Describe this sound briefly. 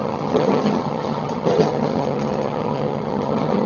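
Running noise inside a moving commuter train's VB2N double-deck coach.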